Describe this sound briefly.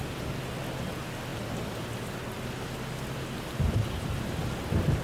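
Heavy rain falling in a thunderstorm, heard from inside a moving vehicle, as a steady hiss over a low, even engine hum.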